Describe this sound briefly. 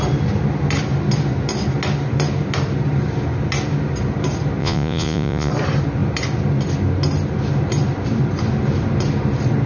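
Urad dal, dried red chillies and seeds sizzling in hot oil in a kadhai as a tadka, while a spatula stirs and scrapes them with frequent small clicks against the pan. The dal is being roasted in the oil.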